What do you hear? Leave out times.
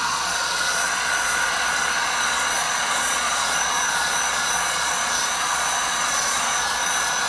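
Handheld heat gun blowing over freshly poured clear epoxy resin.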